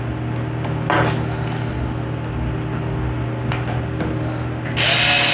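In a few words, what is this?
power screwdriver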